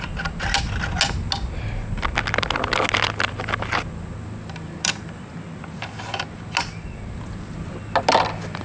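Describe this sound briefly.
Sharp metallic clicks and clacks as the big-bore PCP air rifle's action is handled.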